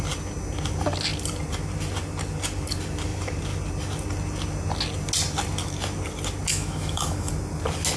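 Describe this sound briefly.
Close-miked chewing and crunching of dahi puri, with short clicks of cutlery against a foil-lined plate, over a steady low hum.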